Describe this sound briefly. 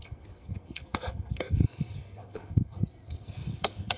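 Close-up eating sounds: chewing and slurping noodles, with a metal fork clicking and scraping against a ceramic plate many times at an irregular pace.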